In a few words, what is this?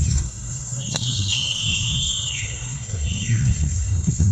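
monkey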